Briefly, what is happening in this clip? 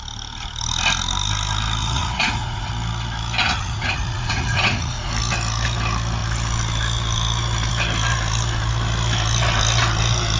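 Diesel tractor engine running steadily under load while pulling a disc plough through dry, cloddy ground.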